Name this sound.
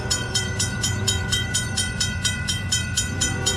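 crossing bell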